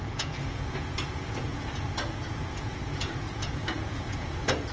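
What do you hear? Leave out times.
A Kintetsu 1021 series electric train standing at the platform with its onboard equipment humming steadily: a low hum under a thin, steady whine.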